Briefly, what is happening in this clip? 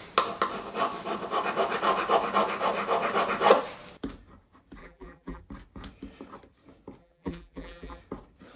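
Hand tool scraping a small metal fuel-line fitting taken off the old fuel pump, cleaning it before it goes onto the new pump.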